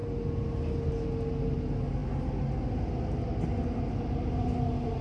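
City bus interior while riding: low, steady engine and road rumble with a whine that holds one pitch for about two seconds, then shifts to other pitches.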